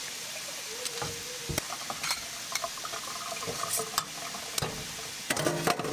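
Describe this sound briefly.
Kitchen tap running into a stainless steel sink while fresh-picked ears of sweet corn are rubbed under the stream to scrub off the leftover silk, with small clicks and scrapes of the cobs against the sink and bowl.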